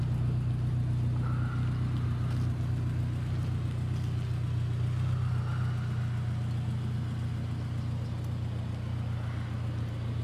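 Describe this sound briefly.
Honda S2000's 2.0-litre four-cylinder idling steadily through a Berk high-flow cat and Invidia N1 cat-back exhaust, a loud, even low drone with no revving.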